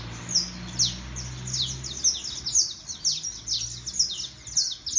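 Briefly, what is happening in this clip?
Caged saffron finch (canario criollo) singing: long runs of quick, high chirps, each a fast downward sweep.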